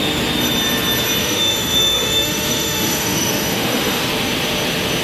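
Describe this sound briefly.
CUT 70 beam panel saw running, with a loud steady machine noise.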